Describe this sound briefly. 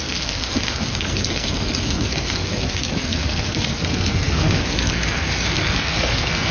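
Hailstorm: hail mixed with rain pattering steadily and densely on the ground and patio.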